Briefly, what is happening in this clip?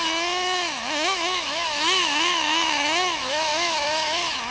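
Nitro RC buggy's small two-stroke glow engine revving hard.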